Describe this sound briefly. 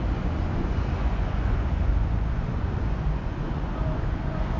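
Outdoor city street ambience: a steady low rumble of traffic.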